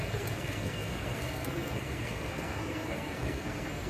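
Street ambience: a steady low rumble with people talking.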